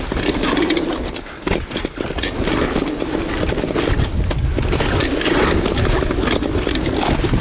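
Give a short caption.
A DIY electric mountain bike riding a dirt-jump line: knobby tyres rolling and scrubbing on packed dirt, with rattles and knocks from the bike.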